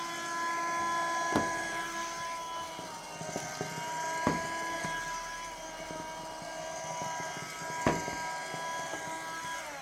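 Handheld cordless window vacuum running with a steady, high motor whine as its squeegee head is drawn over a glass board, with a few sharp knocks of the head against the glass.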